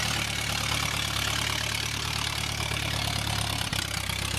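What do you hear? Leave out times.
1927 Ford Model T truck's four-cylinder engine running steadily as the truck drives.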